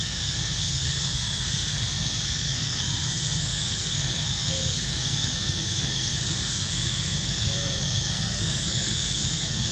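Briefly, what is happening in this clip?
Steady outdoor ambience of insects droning in a constant high band over a low rumble, with a few faint short calls.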